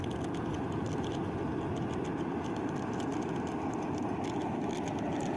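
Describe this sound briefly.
Portable canister gas stove burning under a covered pot: a steady rushing roar with light scattered ticking.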